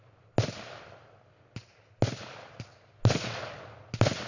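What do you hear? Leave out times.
Consumer multi-shot fireworks cake ("Phenom") firing.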